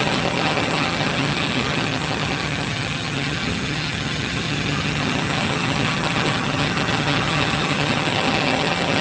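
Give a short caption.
Chevy 5.7 L V8 engine of a jacked-up pickup idling in drive, turning the driveline, with a steady low hum.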